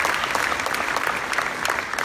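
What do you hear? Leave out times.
Congregation applauding, many hands clapping.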